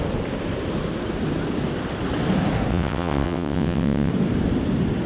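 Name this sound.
wind and surf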